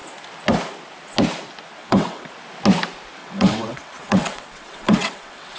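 Steady chopping blows into a hollow bamboo stalk: nine sharp knocks about three-quarters of a second apart, each with a short hollow ring.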